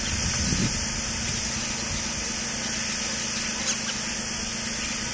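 Steady outdoor background noise: a low rumble with a constant hum under a high, even hiss, and a soft low bump just under half a second in. No distinct calls from the cockatiel stand out.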